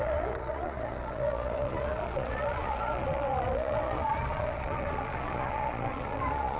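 A voice singing or chanting a long, slowly wavering line over a low, steady rumble.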